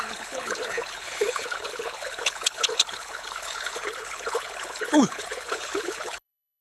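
Water trickling and gurgling steadily, with a few sharp clicks about two and a half seconds in. The sound cuts out to silence about a second before the end.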